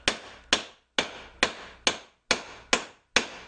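A hammer striking a wooden wedge into the eye of an oak axe handle to fix the axe head: ten sharp, even blows, a little over two a second, each with a short ring.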